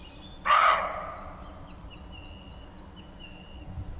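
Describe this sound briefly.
Forest ambience with a crow-like bird cawing.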